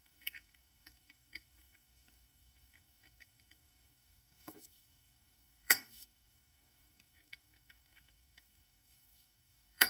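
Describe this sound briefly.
Small metal clinks and ticks as a hand tool works at the hinge of a Zippo lighter's chrome-plated brass case, with a few sharp clicks.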